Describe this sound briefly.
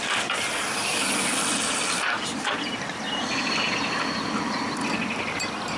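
Casting a carp feeder rod.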